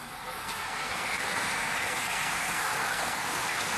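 A pack of road-racing bicycles passing close by: a hiss of tyres on the road surface that swells over the first second or so and then holds steady.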